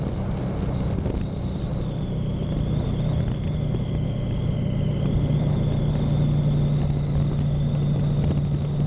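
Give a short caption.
Motorcycle riding at a steady cruise: its engine running with a steady low note that eases off briefly now and then, under a constant wash of wind and tyre noise.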